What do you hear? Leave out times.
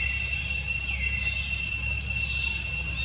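Steady high insect drone, a continuous whine at two fixed pitches, over a steady low rumble.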